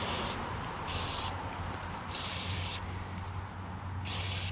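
Aerosol mass airflow sensor cleaner sprayed in four short hissing shots onto a removed mass airflow sensor, cleaning its sensing wire and housing. A faint low hum runs underneath.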